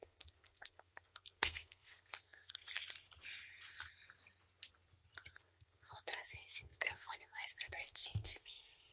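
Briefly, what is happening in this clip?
Close-miked ASMR mouth sounds: a whispered 'tuc tuc' repeated in quick clicky runs, mixed with soft brushing of a makeup brush over the camera lens.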